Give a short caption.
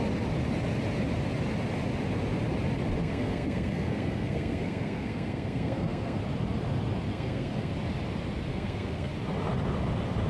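Sea surf breaking and washing over rock ledges at the foot of a cliff, a continuous rushing wash with wind rumbling on the microphone.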